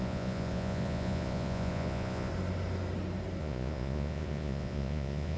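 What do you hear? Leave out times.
Low steady hum of an EMU3000 electric multiple unit standing at the platform with its doors open, its onboard equipment running.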